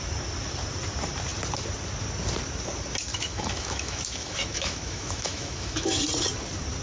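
Footsteps in dry forest leaf litter, crackling and snapping irregularly, with a longer rustle about five and a half seconds in, over a steady high insect drone.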